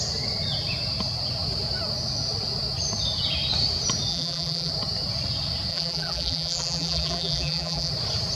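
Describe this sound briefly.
Steady high-pitched drone of insects.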